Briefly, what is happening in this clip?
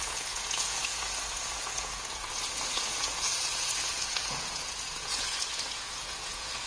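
Hot oil in a steel kadai sizzling as handfuls of punugulu batter are dropped in by hand to deep-fry.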